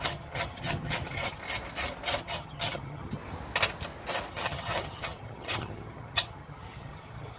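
A quick run of light metallic clicks and rasps from a hand tool working a bolt in, several a second, thinning out after about three seconds.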